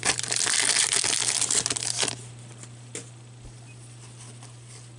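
Foil wrapper of an Upper Deck Series 2 hockey card pack crinkling and tearing as it is opened by hand. The crinkling stops a little over two seconds in, leaving a steady low hum.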